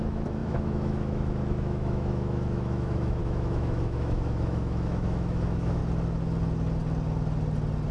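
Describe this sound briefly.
1999 Chevrolet Silverado's 5.3L LM7 V8 running through a Cherry Bomb Glasspack straight-through muffler, a steady low exhaust drone while driving.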